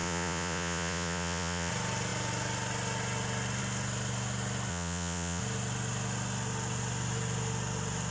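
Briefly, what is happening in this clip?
Conrad C32 mist cannon running on a truck bed, its generator engine and big fan making a steady, unchanging hum while it blows water mist.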